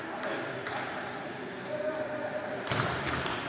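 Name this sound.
table tennis ball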